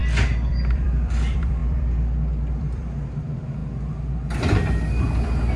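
Electric commuter train standing at a station with a steady low hum, broken by two short hissing bursts about half a second and a second in, and a longer, louder burst of noise with a faint steady high tone starting near the end.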